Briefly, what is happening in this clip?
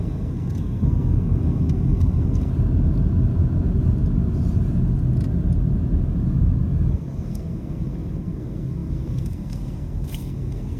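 Low rumble of a car's engine and tyres heard from inside the cabin while driving.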